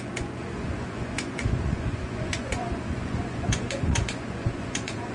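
Button on a LUMiX alarm clock and Bluetooth speaker being pressed and released over and over: sharp paired clicks about once a second, six or seven presses in all.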